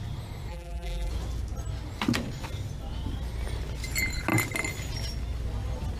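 Two sharp clinks of hard objects striking, about two seconds apart, the second louder with a brief ring, over a steady low background hum.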